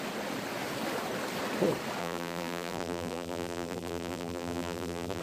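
Muddy creek, swollen after rain, rushing steadily over its bed with an even hiss. A brief low falling vocal sound, like a grunt, about two seconds in.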